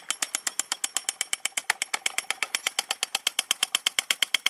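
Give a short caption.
Hammerhead 8-inch pneumatic impactor hammering in a rapid, even rhythm as it bursts the old PVC sewer pipe.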